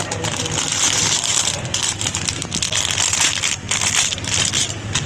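Clear plastic packaging bag crinkling and crackling as hands tear it open and pull it off a folded cloth garment, in a dense, irregular run of crackles.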